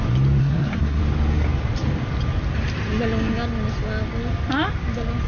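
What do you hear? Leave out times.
Road traffic.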